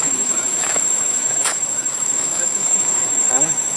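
Insects giving a steady, high-pitched drone, with a few faint short clicks over it.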